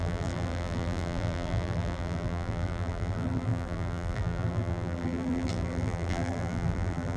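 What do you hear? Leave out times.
Steady low rumbling outdoor background noise, with a few faint clicks.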